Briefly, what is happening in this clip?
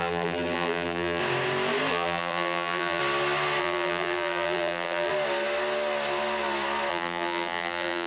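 Lifted Dodge pickup's engine running hard at high revs while pulling a weight-transfer sled.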